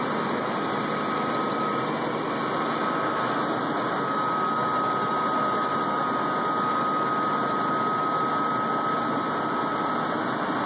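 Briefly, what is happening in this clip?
Helicopter in flight heard from inside the cabin.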